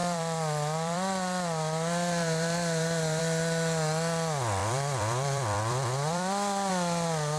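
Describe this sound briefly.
Chainsaw cutting into a large tree trunk during felling, its engine note repeatedly sagging and recovering as the chain bogs down in the wood.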